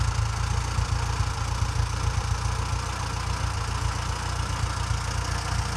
Sound effects > Vehicles
Fiat 600 MOTOR FRONT
Front POV of a engine from a Fiat 600. Recorded with: Sound Devices Mix-Pre 6-II, Sennheiser MKH 416.
engine, front, motor, start, starting